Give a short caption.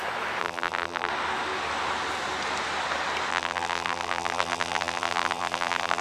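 Steady outdoor background noise of road traffic, with a faint low hum and no distinct events.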